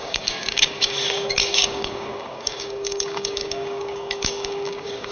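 Metal karabiners on rope-access cow's-tail lanyards clinking and clicking as they are handled and clipped into overhead anchors: a scatter of sharp metallic snaps, the loudest about one and a half seconds in and again near four and a half seconds, over a faint steady hum.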